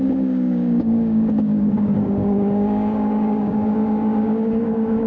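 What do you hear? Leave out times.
Race car engine heard from inside the cockpit under racing load.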